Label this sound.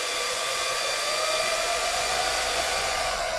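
cooling fan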